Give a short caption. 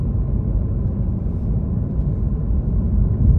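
Car driving through city streets, heard inside the cabin.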